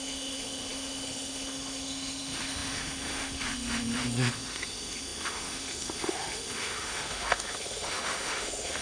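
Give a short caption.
Evening insect chorus of the Amazon rainforest: a steady high-pitched trilling of many insects.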